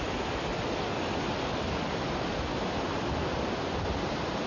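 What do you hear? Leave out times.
Ocean surf breaking on a sandy beach: a steady wash of noise with no let-up.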